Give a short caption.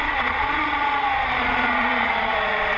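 Honda CBR1000RR inline-four with a full Akrapovic exhaust running hard on track.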